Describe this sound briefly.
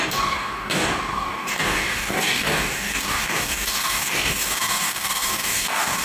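Metal hand tools striking in a foundry sand mould.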